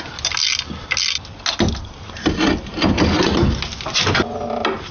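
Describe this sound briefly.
Metal clanks and clicks of hand tools on a car's front strut-to-knuckle bolts as the eccentric camber bolt is set.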